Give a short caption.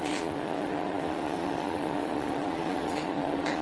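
Steady hum of a stationary diesel railcar waiting to depart, heard on board.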